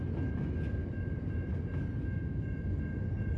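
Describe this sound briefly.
Container wagons of a long freight train rolling past: a steady low rumble of wheels on rail with faint clicking. A level crossing warning bell rings steadily over it as a high, even tone.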